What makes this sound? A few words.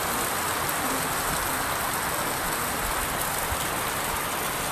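rain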